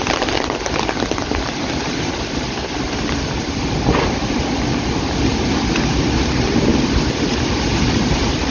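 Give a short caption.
Strong typhoon wind gusting and rumbling on the microphone, over a steady rushing noise.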